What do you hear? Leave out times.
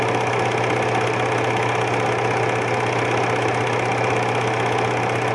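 Super 8 film projector running: a steady mechanical whirr of its motor and film transport over a low hum.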